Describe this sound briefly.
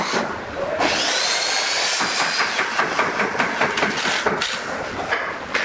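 Cordless Makita impact driver driving screws into pine pallet wood, running in repeated spells with short breaks between screws. One spell opens with a rising motor whine as the driver spins up.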